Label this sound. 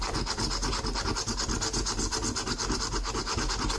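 scratchcard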